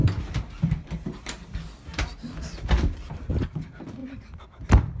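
Phone microphone handled at very close range: rubbing and scraping against clothing, with repeated knocks, the loudest near the end. Muffled voice sounds close to the microphone run underneath.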